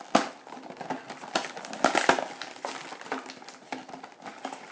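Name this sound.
plastic packaging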